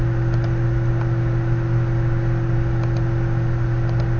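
A few faint computer-mouse clicks, mostly in quick pairs, over a steady low electrical hum.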